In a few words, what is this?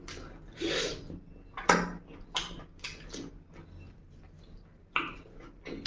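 chewing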